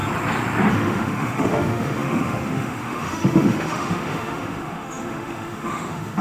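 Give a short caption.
Heavy diesel truck engines running on a ferry's vehicle deck as a truck drives forward out of the hold: a steady, dense rumble with a few small knocks.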